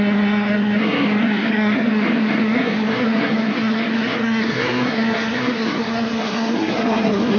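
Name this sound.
propeller airplane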